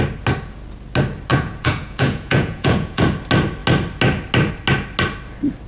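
A hammer tapping a 16 mm plastic tube into a tight-fitting drilled hole in a square wooden fence post: a run of about sixteen sharp taps, most of them steady at about three a second, stopping about five seconds in.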